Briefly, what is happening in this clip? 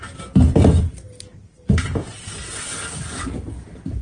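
Potatoes being picked out of a pan and dropped into an aluminium basin: scattered knocks and clunks.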